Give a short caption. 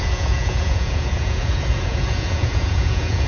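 Double-stack intermodal freight cars rolling past: a steady low rumble of steel wheels on rail, with clickety-clack over the rail joints.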